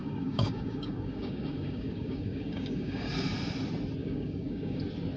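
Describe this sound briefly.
Covered grain hopper freight cars rolling slowly past, a steady low rumble heard from inside a car.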